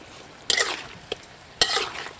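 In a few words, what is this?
wok stirring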